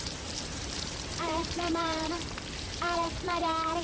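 Shower water spraying in a steady hiss. From about one and a half seconds in, a voice sings short held notes over it.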